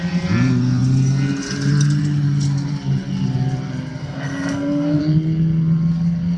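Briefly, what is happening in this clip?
Several Fiat Panda autocross cars racing on a dirt track, their small engines revving hard.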